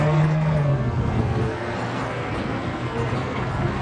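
Parking-lot tram in motion, heard from aboard: a steady engine drone over road and running noise, the engine note dropping a little about a second in.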